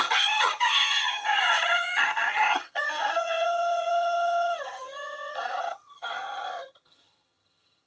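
A woman's loud, high-pitched vocal cry: about three seconds of wavering calling, then a long held note that drops in pitch near the end, and one short final cry.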